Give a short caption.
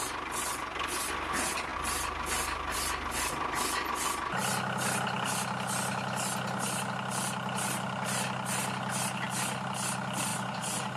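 Single-cylinder diesel power-tiller engine running at a steady chug.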